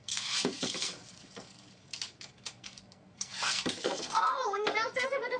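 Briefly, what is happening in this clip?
Two Beyblade ripcord launches.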